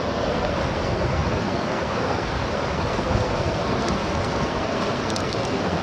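Steady rushing of water at the shoreline, with a few light clicks about five seconds in.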